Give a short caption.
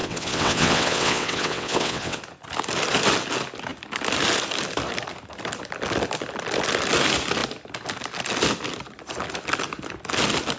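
A sewn plastic feed-sack bag crinkling and rustling loudly as it is pulled through and turned right side out by hand, in quick, irregular surges that start after a brief quiet moment.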